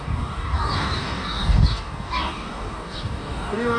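Wild birds chirping and calling, including a run of quick falling chirps a little after two seconds in, over a low rumble that swells briefly just before two seconds.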